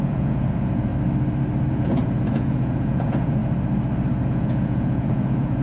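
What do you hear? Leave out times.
Large diesel farm engine idling steadily, with a constant low hum, and a few light clicks and knocks over it.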